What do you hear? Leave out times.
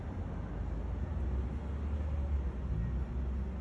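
Steady city road traffic noise.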